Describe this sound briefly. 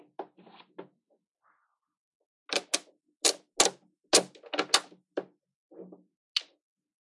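Small neodymium magnetic balls clicking and snapping together in quick clusters as sheets of them are bent, pressed and attached to a magnet-ball wall. There are brief quiet pauses between the bursts, and a softer rattle of balls shifting against each other.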